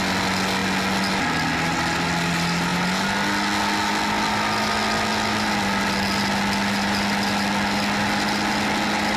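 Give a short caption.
Quad bike (ATV) engine running on the road. Its pitch holds fairly steady.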